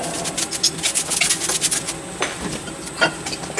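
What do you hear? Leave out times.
A brush sweeping aluminium chips off a machined part and vise, with scattered light clicks and taps of metal being handled.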